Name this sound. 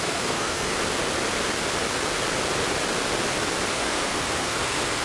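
wind noise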